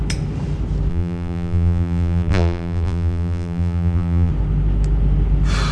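Steady low drone of a ship's machinery below decks, with a few small clicks and a short hiss about five and a half seconds in.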